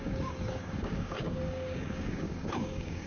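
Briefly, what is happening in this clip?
Excavator engine running with a steady hum. Four sharp knocks sound over it as the steel bucket strikes concrete and gravel.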